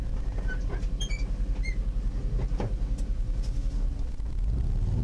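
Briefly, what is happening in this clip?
Inside the cab of a VW bus converted to a Subaru EJ22 flat-four.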